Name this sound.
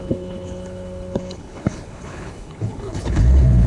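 outboard motor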